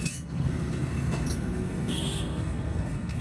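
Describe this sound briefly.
Light metallic clinks of cast metal water pump impellers being handled and set down on a concrete slab. Beneath them runs a steady low rumble of machinery or traffic.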